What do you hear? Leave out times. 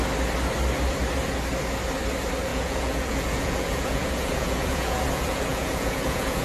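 A bus running steadily: a constant low engine rumble with a faint steady hum over it.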